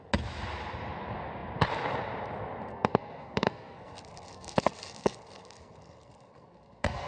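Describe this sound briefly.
Aerial firework shells bursting: three heavy booms, each fading away in a long rolling echo, with scattered sharp cracks between them and a dense run of rapid crackling pops in the later part.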